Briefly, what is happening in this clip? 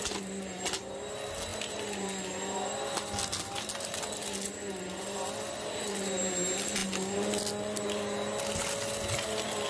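Hoover upright vacuum cleaner running on carpet, its motor pitch wavering slightly as it is pushed back and forth. Scattered sharp crackles and clicks of small hard debris being sucked up through the brush roll.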